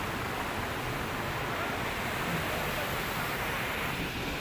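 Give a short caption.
Waterfall and its stream rushing steadily, an even unbroken hiss of falling water.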